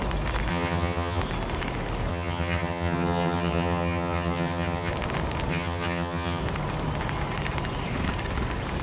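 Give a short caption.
Outdoor backyard ambience.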